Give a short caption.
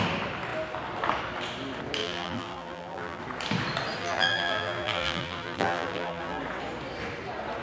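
Table tennis balls being hit and bouncing on tables across a large hall: sharp clicks come irregularly throughout, mixed with short high squeaks and the murmur of voices.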